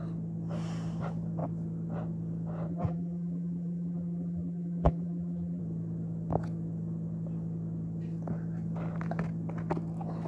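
A steady low hum with scattered faint clicks and taps: two sharper clicks about four and a half and six and a half seconds in, and a quick run of small clicks near the end.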